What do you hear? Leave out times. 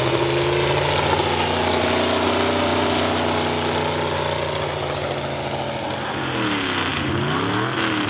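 Big pickup-truck pulling engines running and revving, steady for long stretches.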